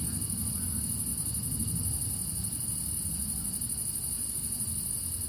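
Night-time chorus of crickets trilling steadily and without pause in a high, continuous band, over a low steady rumble.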